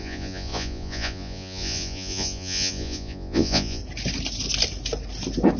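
Takeout food packaging being handled: paper and wrappers rustling and crinkling, with scattered light clicks and taps.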